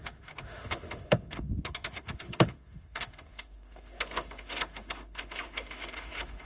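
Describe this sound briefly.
Scattered light metallic clinks and clicks of hand tools and a steel drift being handled against a rusty suspension bolt, with a few sharper knocks.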